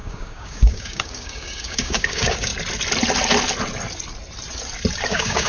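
A hard thump about a second in, then water splashing and trickling in a bass boat's livewell as a hand reaches into it.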